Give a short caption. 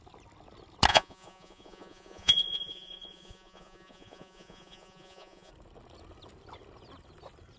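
Ducks dabbling and slurping in a shallow water dish, a soft patter of small splashes and clicks.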